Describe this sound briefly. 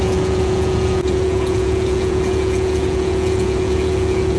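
Steady engine and road rumble inside a moving car.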